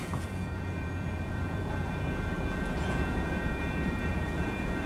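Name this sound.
freight train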